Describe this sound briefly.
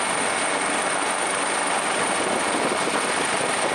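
Helicopter noise heard from on board: a loud, steady rush of engine and rotor noise with a thin, high, steady whine over it.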